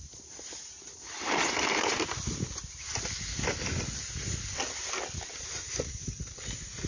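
Black polyethylene poly pipe being handled and dragged over dry grass: rustling and scraping, with a louder scrape about one and a half seconds in and scattered light knocks and clicks after.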